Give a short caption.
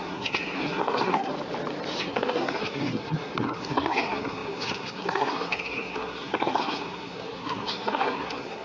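Tennis rally on a hard court: racquets strike the ball back and forth.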